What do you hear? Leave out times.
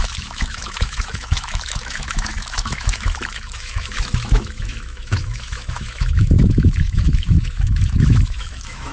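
Water trickling and pouring steadily.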